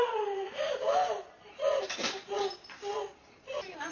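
A woman's high-pitched wordless cries, rising and falling in short broken sounds, with a sharp knock or two about two seconds in.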